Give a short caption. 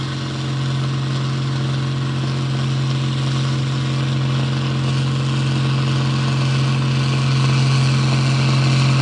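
Case IH tractor's diesel engine running flat out under load as it pulls a weight-transfer sled in a tractor pull.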